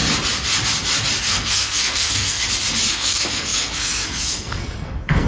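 Sandpaper rubbed over a painted wall in quick, even back-and-forth strokes, about four a second, stopping about four and a half seconds in. It is sanding down small flaws in the paint before repainting. A short knock comes just before the end.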